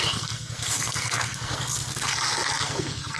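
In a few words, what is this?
wading water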